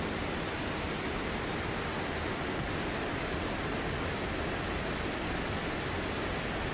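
Steady, even rushing noise outdoors by a river, with no distinct events.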